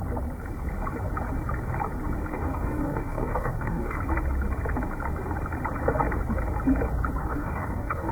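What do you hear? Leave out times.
Shallow, rocky river flowing over stones: a steady, low, muffled rushing and gurgling of water.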